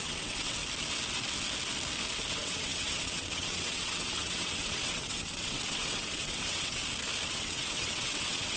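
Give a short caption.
Rain pelting a moving vehicle's windshield and body, mixed with tyre hiss on a soaked highway.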